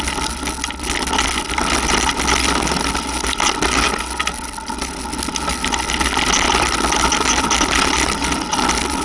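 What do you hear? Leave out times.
Mountain bike riding fast down a dirt and gravel trail: continuous tyre noise and rattling of the bike over bumps, with heavy wind buffeting on the action camera's microphone.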